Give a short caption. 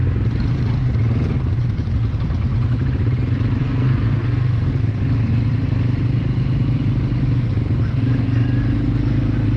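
ATV engine running at a steady, even pitch, loud and close.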